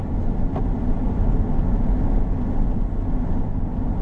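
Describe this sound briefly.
Vehicle driving on a wet road, heard from inside the cab: a steady low drone of engine and tyres on wet pavement, with a few faint clicks.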